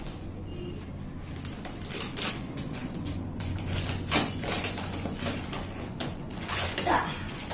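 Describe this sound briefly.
Clear plastic packaging crinkling and rustling in irregular sharp crackles as a card kit sheet is pulled out of its plastic sleeve and handled.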